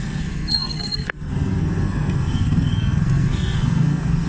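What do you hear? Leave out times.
Busy street traffic: auto-rickshaw, car and motorbike engines running in a steady rumble, with vehicle horns honking several times.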